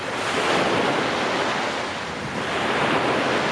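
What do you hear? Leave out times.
Small sea waves breaking and washing up a sandy beach.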